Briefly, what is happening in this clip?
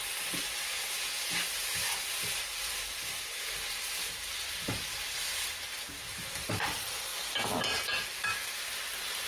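Octopus and vegetables sizzling in a frying pan as they are stir-fried.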